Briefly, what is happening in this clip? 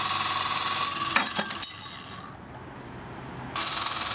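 Makita CC301D 12-volt cordless glass cutter saw cutting a sheet of glass, a high, steady whine.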